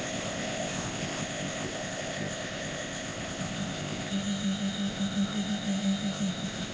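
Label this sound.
drain cleaning machine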